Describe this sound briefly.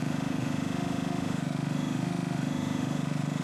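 Lawn mower engine running steadily at an even speed, with no change in pitch or level.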